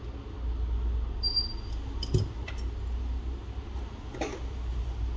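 Light clicks and taps of small tools and parts on a phone being repaired, a few at a time, over a low steady hum. A faint short high tone comes twice, about four seconds apart.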